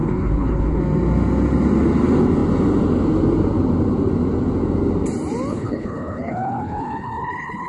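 Fire engine pulling away under power, its diesel engine loud, while a siren winds down. About five seconds in, the siren winds back up in one long rising wail that levels off near the end.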